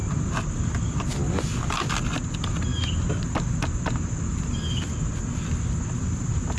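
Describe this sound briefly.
Steady high insect drone, like crickets, with a few light knocks and scrapes as a plastic landscape receptacle box is pushed and worked into the ground by hand.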